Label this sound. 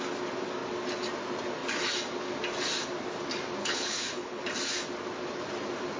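hot blade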